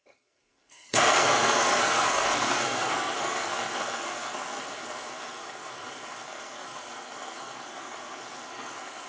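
MAPP gas brazing torch flame hissing. It comes on suddenly about half a second in, starts at its loudest, eases off over a few seconds and then holds steady, playing on a copper tube joint.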